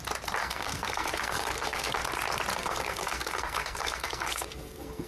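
Audience applauding with many hands clapping, cutting off abruptly near the end.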